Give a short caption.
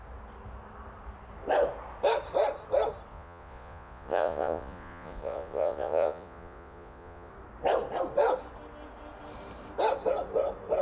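Kennel dogs barking in bouts of several quick barks.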